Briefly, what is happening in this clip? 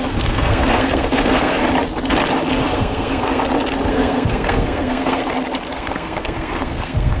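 Mountain bike descending a dirt trail, recorded on the bike's action camera: wind buffeting the microphone over the continuous noise of tyres and rattling bike parts.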